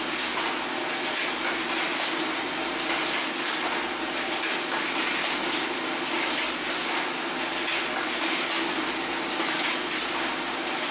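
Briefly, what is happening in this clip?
HP LaserJet Pro M402d laser printer running a continuous print job.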